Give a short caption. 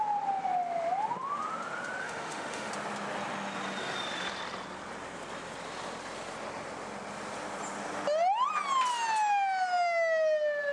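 Police vehicle sirens passing in convoy.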